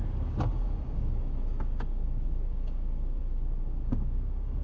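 Ford Bronco's engine and tires running at a low, steady crawl over a muddy, rutted trail, heard from inside the cabin, with a few sharp knocks from the vehicle jolting over rough ground.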